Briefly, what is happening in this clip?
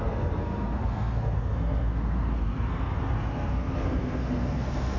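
Steady road traffic noise of passing vehicles.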